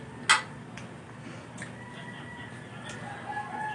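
A single sharp knock about half a second in, then a faint, drawn-out bird call that grows louder near the end.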